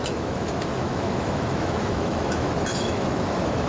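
A few light clinks of clam and mussel shells going into a serving dish, four in all, over a steady kitchen background noise.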